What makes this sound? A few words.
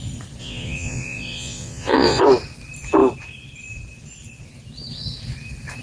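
bird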